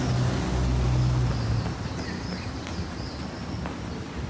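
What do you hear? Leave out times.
Outdoor ambience on a walk.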